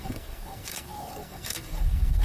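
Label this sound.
camera shutter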